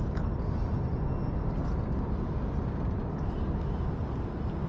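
Steady low outdoor background rumble, with a few faint clicks about half a second in and near the end.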